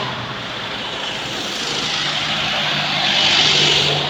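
Cars passing on an asphalt road: tyre and engine noise of one car fading away, then another swelling up and passing close about three and a half seconds in before fading.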